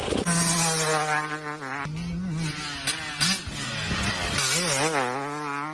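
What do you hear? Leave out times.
Dirt bike engine.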